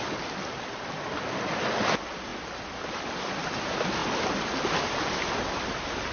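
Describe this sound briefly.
Ocean surf.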